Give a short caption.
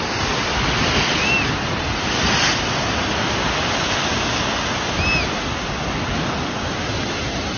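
Pacific surf breaking and washing over shore rocks: a steady rushing wash of waves.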